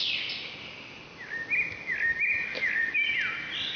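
Birdsong: a run of high chirps and short whistled notes, some stepping up and others falling, over a faint outdoor background hiss.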